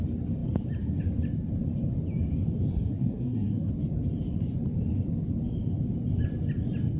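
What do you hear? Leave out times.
Short, high small-bird chirps in scattered clusters over a steady low rumble in open woodland.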